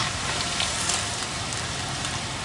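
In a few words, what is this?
deep frying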